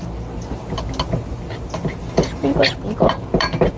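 A metal spoon clinking and scraping against the inside of a stainless steel tumbler as thick flour-and-water dough is stirred: a run of short, irregular clicks.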